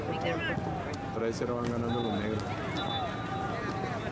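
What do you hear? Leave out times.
Soccer spectators and players shouting and calling across the pitch, short voices coming and going.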